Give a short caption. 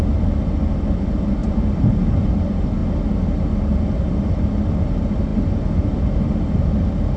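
Pickup truck engine idling steadily, heard from inside the cab.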